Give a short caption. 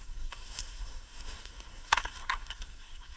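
Irregular crackling and snapping of dry leaves and twigs, made by someone moving through forest undergrowth, over a steady low rumble on the microphone.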